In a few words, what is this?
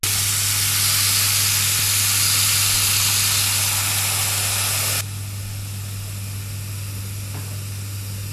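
running water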